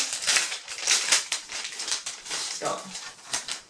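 Thin plastic packaging bag crinkling and crackling in a rapid, irregular run as it is pulled open by hand to get a small USB adapter out.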